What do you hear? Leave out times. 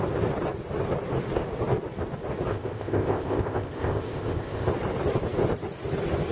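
Motorboat under way at speed: a steady engine drone under rushing water and hull spray, with wind buffeting the microphone.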